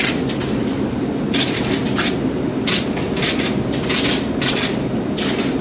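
Camera shutters from press photographers clicking in quick bursts, clusters of sharp clicks every half second to a second, over a steady low background hum.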